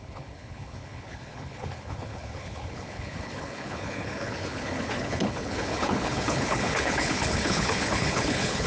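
Narrow-gauge steam locomotive and its coaches running in along the platform, growing louder as it approaches and passes. From about halfway there are sharp wheel clicks over the rail joints, with a hiss of steam as the engine goes by.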